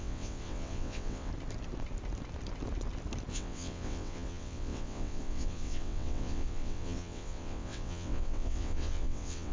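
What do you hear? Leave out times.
Small campfire of sticks and twigs crackling.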